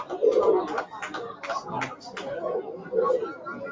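Indistinct chatter of people talking near the microphone, with scattered short clicks and knocks.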